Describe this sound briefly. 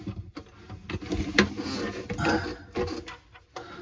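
Close handling noise while alarm cabling is worked on: scattered sharp clicks and knocks with rustling in between.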